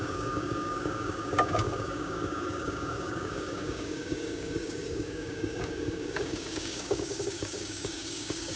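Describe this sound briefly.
Food cooking over heat, likely the milkweed shoots being made: a steady hiss of cooking.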